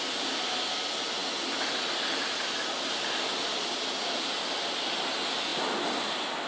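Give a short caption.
Steady hiss from a Keihan 13000 series electric train standing at a station platform, mixed with the platform's background noise.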